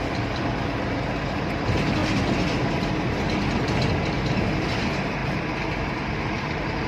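Steady engine and road noise heard inside a moving vehicle's cabin.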